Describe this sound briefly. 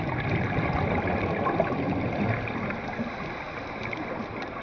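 Muffled underwater noise heard through a sealed camera housing: a steady rumbling gurgle of water and scuba divers' exhaled regulator bubbles.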